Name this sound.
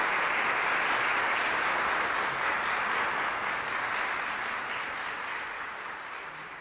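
applause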